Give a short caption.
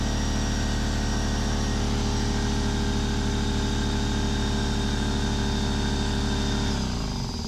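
Craftsman 33-gallon oil-free vertical air compressor running loud and steady.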